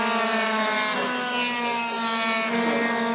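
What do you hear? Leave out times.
Several racing two-stroke scooter engines running at high revs around the track, a steady high-pitched whine whose pitch climbs, dips and climbs again as they pass.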